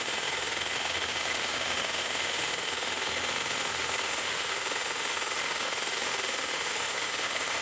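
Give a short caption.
Microcosm M12 miniature single-cylinder gas engine running steadily after tuning.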